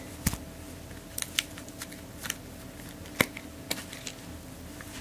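Hands working a small plastic plug and light-string wires: about half a dozen light, scattered clicks and rattles as the LED string is unplugged from its power supply, over a faint steady hum.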